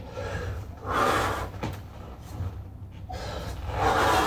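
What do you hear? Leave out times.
A man breathing hard while lifting a kettlebell.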